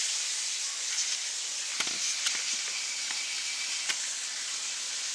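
Water running in a bathtub, a steady hiss, with three sharp clicks about one and a half seconds in, half a second later and about three and a half seconds in.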